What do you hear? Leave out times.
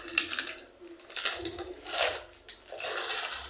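Plastic packet of dried pancit habhab noodles crinkling as it is handled, in three spells of rustling.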